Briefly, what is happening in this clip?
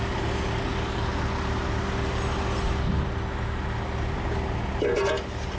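Heavy diesel truck engine idling steadily.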